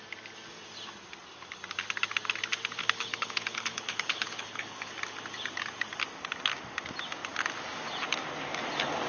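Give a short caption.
An aerosol can of Plasti Dip is shaken, its mixing ball rattling in quick clicks. A rush of noise swells and fades.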